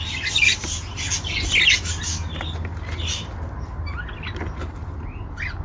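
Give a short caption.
Budgerigars chirping and chattering.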